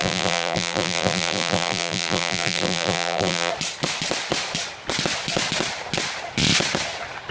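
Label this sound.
fireworks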